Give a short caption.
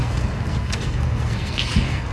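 Steady low rumble of outdoor background noise.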